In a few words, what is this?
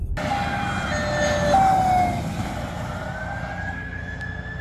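police siren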